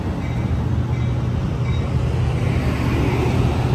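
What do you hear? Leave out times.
Passenger train cars rolling past at close range with a steady low rumble.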